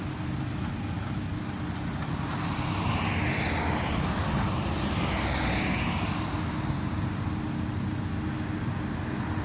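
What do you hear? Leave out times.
Diesel truck hauling a loaded silage trailer driving past.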